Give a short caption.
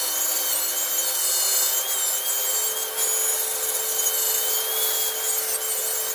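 Electric angle grinder grinding a cast steel anvil, taking off the hard casting skin.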